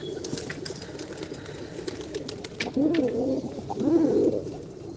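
Domestic pigeons cooing, two coos about three and four seconds in, with scattered light clicks.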